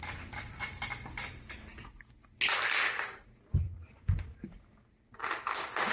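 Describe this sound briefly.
A long chain of dominoes toppling on a tile floor: a rapid, dense clatter of small falling tiles.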